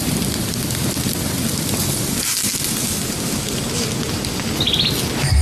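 Open wood fire crackling, with scattered sharp pops and a brief hissing flare a little under two and a half seconds in. A few short high bird chirps come about four and a half seconds in, and a low hum with thumps starts near the end.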